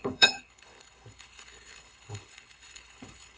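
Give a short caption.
Pork, green peppers and yakisoba noodles sizzling in an electric cooking pot as they are poured in and stirred.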